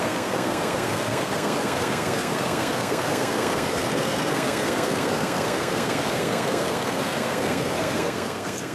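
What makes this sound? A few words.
river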